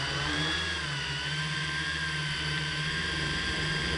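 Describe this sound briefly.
FPV quadcopter's electric motors and propellers whining steadily, heard close up from the craft's own camera, the pitch shifting a little as the throttle changes.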